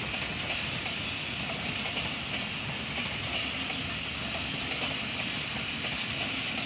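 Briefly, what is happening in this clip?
Passenger coaches of the Awam Express rolling past at close range: a loud, steady rumble and clatter of steel wheels on the rails.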